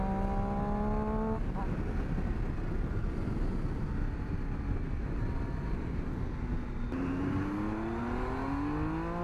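Triumph Street Triple's three-cylinder engine on its stock exhaust, rising in pitch as it pulls. It drops away about one and a half seconds in, then runs steadier under wind rush before climbing through the revs again over the last few seconds.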